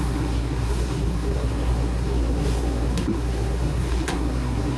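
Steady low hum and hiss of room noise, with a couple of faint clicks about three and four seconds in.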